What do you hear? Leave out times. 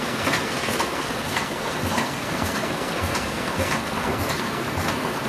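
PET bottle unscrambler line running at 120 bottles a minute, feeding bottles into pucks.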